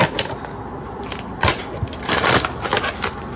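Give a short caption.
A tarot deck being shuffled by hand: irregular snaps and short runs of cards flicking against each other, with pauses between.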